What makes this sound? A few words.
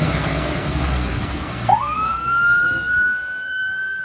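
fire engine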